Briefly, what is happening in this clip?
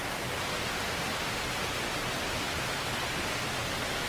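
Steady hiss of falling water.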